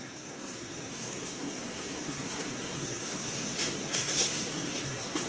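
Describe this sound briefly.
Steady classroom background noise.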